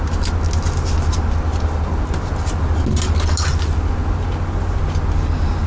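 Light clicks and rustles of a printed circuit board and tape being handled. About two and a half seconds in there is a single knock as the board is set down flat on the work mat. A steady low hum runs underneath.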